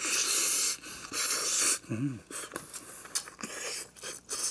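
A person breathing hard twice through the mouth in long hissing breaths while eating, then a short hummed 'mm' about two seconds in, followed by small clicks of chewing.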